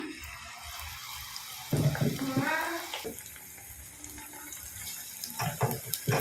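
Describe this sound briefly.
Batter-coated banana flower florets sizzling as they deep-fry in hot oil in a pan.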